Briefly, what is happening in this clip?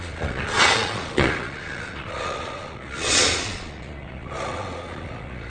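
A man breathing hard after a set of burpees.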